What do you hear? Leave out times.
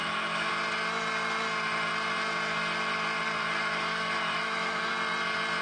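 DJI Phantom quadcopter's motors and propellers whining steadily in flight, a close, steady hum of several tones heard from the camera mounted on the drone itself.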